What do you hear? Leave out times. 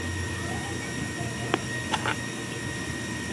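A steady whine with a low hum from a running machine or appliance.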